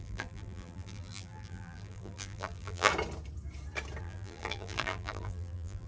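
Sticks of dry split firewood knocking and clattering as they are pulled from a woodpile and laid in a clay stove, with the loudest knock a little after three seconds in.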